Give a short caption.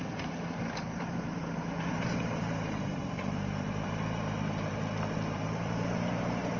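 JCB 3DX backhoe loader's diesel engine working under load, its pitch rising and falling as the front bucket scoops and lifts river gravel.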